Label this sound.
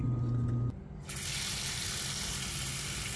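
water tap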